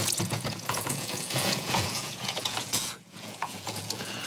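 Diesel being siphoned by mouth through a hose: sucking on the hose to get the flow going, with gurgling, splashing liquid noise and clicks of the hose being handled.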